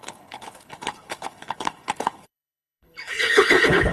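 Horse hooves clip-clopping in a quick even rhythm for about three seconds, then, after a short pause, a horse neighing loudly for about a second.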